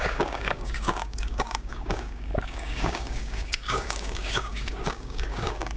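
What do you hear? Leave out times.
Close-miked crunching of shaved ice being bitten and chewed, a rapid, irregular run of crisp crackles, with a metal spoon scraping and clinking in a plastic jar.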